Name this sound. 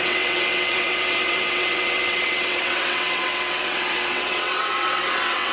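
table saw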